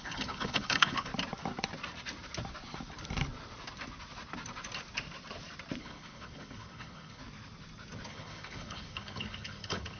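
Panting breaths together with footsteps and a dog's paws tapping on metal-grate stairs.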